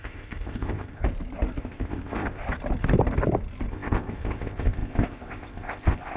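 Mountain bike rattling and knocking as it rolls down stone steps on a rocky path: a fast, irregular run of sharp knocks and clatters as the tyres drop off each step and the bike shakes.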